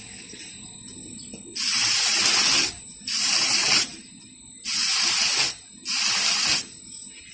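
Wooden workpiece pressed four times against the spinning abrasive brush drum of a DTW-60A brush sanding machine, each pass a hissing scrub of about a second, over a steady high-pitched whine.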